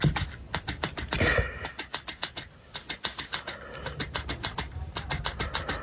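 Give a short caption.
Cat wrestling with a plush fish toy.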